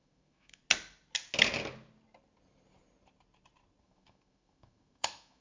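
Knipex wire-stripping tool clicking as it closes on a thin hookup wire: a sharp snap about a second in, a second snap followed by a short rasp, and another snap near the end, with faint small handling ticks between.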